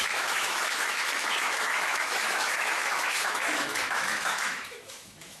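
Audience applauding: dense, many-handed clapping that dies away about four and a half seconds in.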